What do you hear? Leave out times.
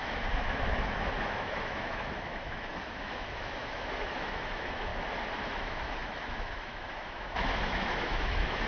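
Sea water rushing and breaking past a sailing catamaran's hulls, with wind buffeting the microphone in several stronger gusts.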